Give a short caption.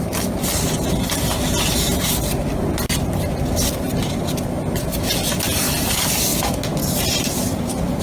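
Paper handled close up: printed paper cutouts and sheets of grid paper rustling, sliding and tapping against each other, with scissors cutting paper.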